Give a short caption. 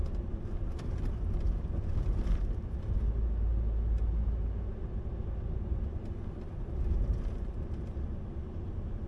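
A motor vehicle driving on the road: a steady low rumble of engine and road noise.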